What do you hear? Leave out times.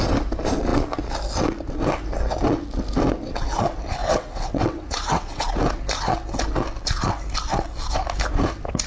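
Close-miked eating: a person biting into and chewing yellow-topped buns, with a steady stream of small, irregular crunching and crackling bites.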